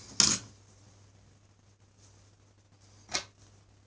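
Two short, sharp clicks from a utility knife cutting and handling thin plastic flex tubing: a loud one about half a second in and a softer one near the end, over a faint steady hum.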